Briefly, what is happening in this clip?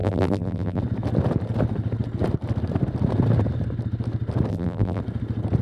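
Motorcycle engine running at low speed over a rough, stony dirt road, with many small knocks and rattles throughout and wind on the microphone.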